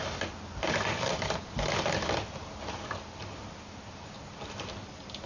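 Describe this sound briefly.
Bursts of rapid clicking and rattling from a homemade drum carder as its drum is turned by the hand crank and a roller's side alignment is adjusted at the axle: three main bursts with quieter gaps between.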